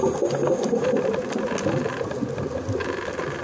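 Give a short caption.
A scuba diver's regulator exhaust heard underwater.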